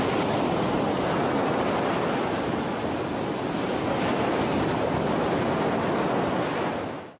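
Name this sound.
rushing noise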